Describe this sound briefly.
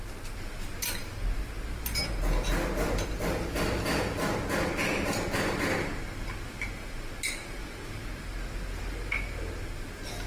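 Steel spanner clicking and clinking on the steering rack's adjuster lock nut as it is tightened to lock the rack play setting.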